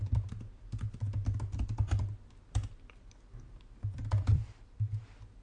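Typing on a computer keyboard: a quick run of key clicks that thins out about halfway through, then a short burst of keystrokes near the end.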